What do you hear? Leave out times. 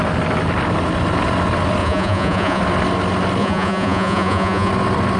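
Gyroplane's engine and propeller running steadily and loudly as the aircraft rolls across a grass airstrip.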